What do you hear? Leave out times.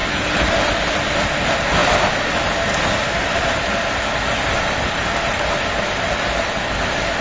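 Steady rush of riding noise from a Honda XR250 single-cylinder motorcycle at cruising speed: wind on the microphone over the engine running evenly.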